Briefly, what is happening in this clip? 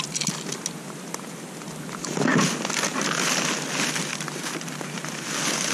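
Ice-fishing handling noise: a few light clicks.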